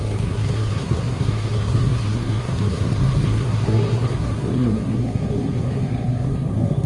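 Fuel-injected car petrol engine idling steadily after an injector and fuel-rail flush with injector cleaner.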